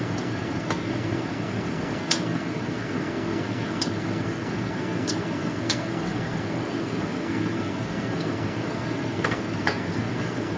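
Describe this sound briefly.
Corn fritters frying in oil in a stainless steel wok over a steady hiss, with a metal spatula clinking against the wok now and then as they are turned.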